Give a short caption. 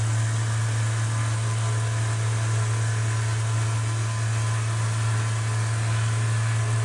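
Diesel-driven circular sawmill (ETECH1200D, four-cylinder 50 hp diesel) running at a steady speed while its circular blade cuts lengthwise through an oak log: a constant low drone with the even rushing noise of the cut above it.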